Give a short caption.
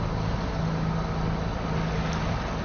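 Sailing yacht's engine running steadily under way, a low hum under a haze of wind and water noise.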